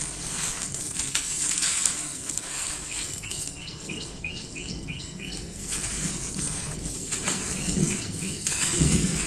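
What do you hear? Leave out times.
Dry red-dirt-coated sand-cement chunks crumbling between fingers: a gritty crunching with the patter of grit and dust falling onto the floor. A bird chirps in short quick runs of notes several times in the background.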